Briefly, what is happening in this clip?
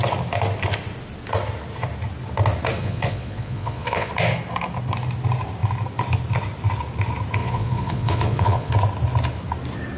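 Screwdriver and hands working on the plastic housing of a handheld barcode scanner while it is unscrewed and opened: irregular small clicks and knocks of metal on plastic, with a few louder knocks.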